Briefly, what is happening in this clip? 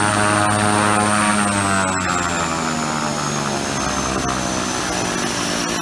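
Twin Pratt & Whitney Canada PT6A-28 turboprop engines of a Piper Cheyenne II running on the ground with propellers turning, a steady turbine whine over the propeller drone.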